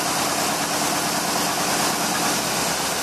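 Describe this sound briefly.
John Deere 40 crawler bulldozer's two-cylinder gasoline engine idling with an even low pulse.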